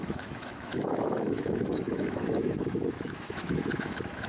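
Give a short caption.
Shopping cart rolling across an asphalt parking lot.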